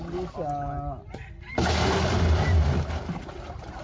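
Water poured from a bucket into a plastic drum: a sudden, loud splashing rush about two seconds in that lasts about two seconds, after a short voice.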